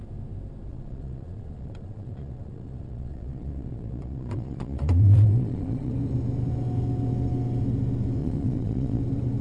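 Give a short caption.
Combine harvester shelling corn, heard from inside the cab.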